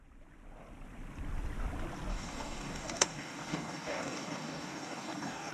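Wind rumbling on the microphone, with one sharp shotgun shot about three seconds in, quieter and further off than a shot from the shooter's own gun.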